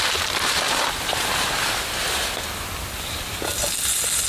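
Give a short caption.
Meat sizzling in a hot frying pan over campfire coals.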